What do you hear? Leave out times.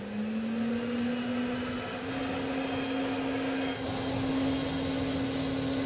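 Force 2 insulation blowing machine running, blowing cellulose through a hose into a wall cavity for dense packing: a steady hum under a rushing hiss.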